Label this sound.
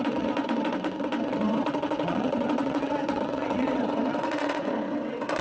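motorcycle engine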